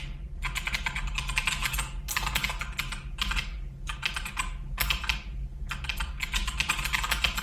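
Typing on a computer keyboard: a quick, uneven run of key clicks with brief pauses.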